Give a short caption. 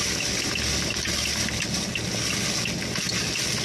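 People biting and chewing slices of unripe mango, with many small irregular mouth clicks, over a low steady hum.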